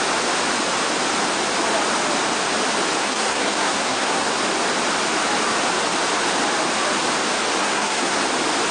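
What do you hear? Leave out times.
Waterfall pouring over rocks close by: a steady, unbroken rush of water.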